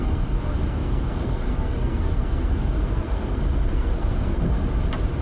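Steady low background rumble of room noise, with a faint hiss above it, unchanging throughout.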